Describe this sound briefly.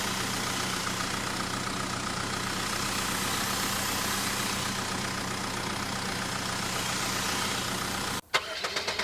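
Small motor driving a spinning saw blade, running with a steady, unchanging hum.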